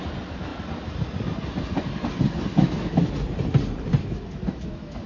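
R46 New York City Subway car running on the rails with a steady low rumble. Its wheels clatter irregularly over rail joints, loudest in the middle, and a faint tone slides down in pitch near the end.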